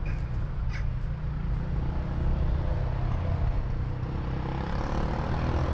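Wind buffeting the microphone outdoors: a loud, unsteady low rumble throughout, with a couple of faint short high chirps near the start.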